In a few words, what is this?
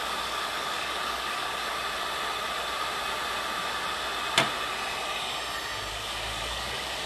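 heat gun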